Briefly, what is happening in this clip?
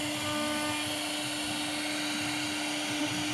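CNC router spindle with a V-carving bit running steadily while it cuts a relief pattern into a board: a constant whine over the noise of the cut.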